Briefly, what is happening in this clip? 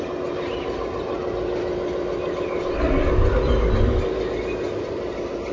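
Radio-controlled model trucks driving over sand: a steady whine from their small electric motors and gearboxes.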